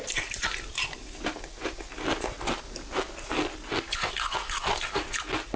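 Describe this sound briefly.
Close-miked biting and chewing of shaved ice dusted with matcha green tea powder: a dense, continuous run of crisp crunches.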